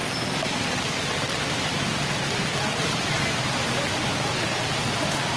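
A steady, even hiss of outdoor noise, with a few faint short high chirps near the start and a small click about half a second in.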